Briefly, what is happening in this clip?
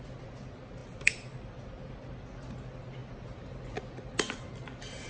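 Small clicks and taps from handling film and a 35 mm film camera.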